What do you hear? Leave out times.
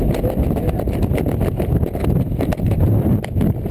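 Wind rushing and buffeting hard on a camera microphone under a tandem parachute in a steep turn, with scattered crackles from the gusts and flapping.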